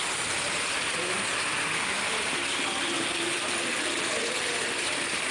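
Steady rain falling, a dense even hiss with no let-up.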